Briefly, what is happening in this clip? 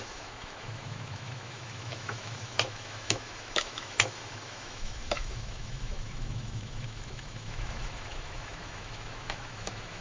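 Running water trickling and pouring, with scattered light clicks and knocks throughout.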